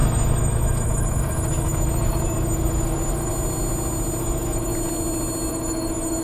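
Sci-fi sound-design drone: a dense low rumble with a steady hum and a thin high whine over it, slowly fading.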